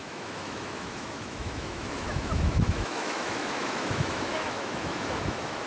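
Wind rushing across the microphone outdoors, a steady noise with a few low buffeting gusts, the strongest about three seconds in.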